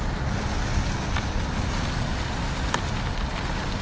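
Steady low road and engine rumble inside a moving car, with a couple of faint ticks.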